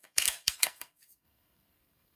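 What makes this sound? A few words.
air rifle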